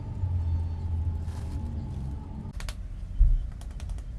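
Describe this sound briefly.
Hands working loose potting mix into a terracotta pot around a pothos, with soil grains and perlite pattering.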